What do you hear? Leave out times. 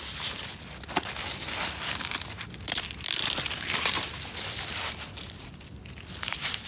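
Corn leaves and husks rustling and crackling as a gloved hand grips an ear of corn and snaps it downward off the stalk.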